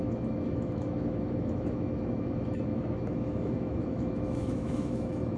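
Cuisinart DCC-450BK drip coffee maker brewing, a steady hiss and bubbling from its heating water, with a steady hum underneath; the hiss grows brighter about four and a half seconds in.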